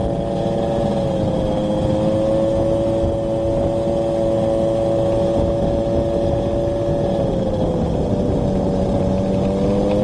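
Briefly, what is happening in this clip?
Northwing Maverick 2 ultralight trike's engine and pusher propeller running at taxi power.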